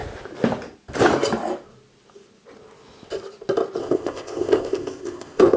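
Metal pipes and fittings of a diesel heater kit clattering and rustling as they are handled and taken from the box: short knocks and scrapes, a pause about one and a half seconds in, then busier clattering with a louder clank near the end.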